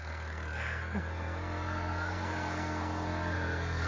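Yamaha quad bike (ATV) engine running at a steady pace as the quad ploughs through deep snow, growing slightly louder as it comes closer.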